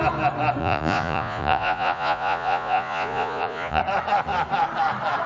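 People laughing hard and without a break, in rapid ha-ha pulses several times a second.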